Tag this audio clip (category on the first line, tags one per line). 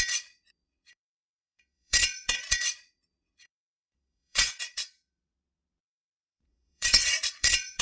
Sound effects > Objects / House appliances
attack
battle
blade
combat
designed
drop
dropping
duel
fight
fighting
hard
karate
knife
knight
kung-fu
martialarts
medieval
melee
metal
metallic
scatter
surface
sword
swords
TMNT
weapon
weapons